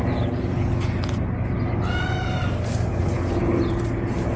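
A single drawn-out animal call, rising then falling in pitch, about halfway through, heard over a steady low hum.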